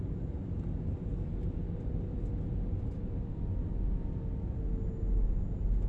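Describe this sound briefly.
Airbus A320 cabin noise during landing: a steady rumble of engines and airflow with a faint falling whine.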